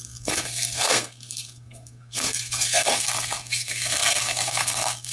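Packaging being unwrapped by hand: crinkling and tearing, with a sharp snap just over half a second in, a short pause, then steady crinkling and rustling.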